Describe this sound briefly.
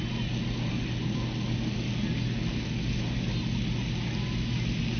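A steady low hum, like a motor running, over a faint constant background noise.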